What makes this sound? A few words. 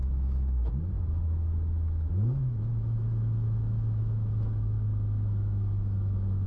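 car engine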